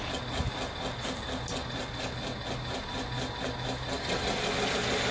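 RC hydraulic bulldozer running, a steady mechanical hum with a fast, even pulse, and one sharp click about one and a half seconds in. It grows a little louder near the end.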